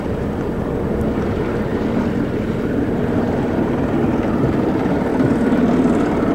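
Steady drone of a distant engine with a faint hum in it, getting slowly a little louder toward the end.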